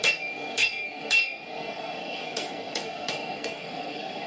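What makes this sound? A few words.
hammer on anvil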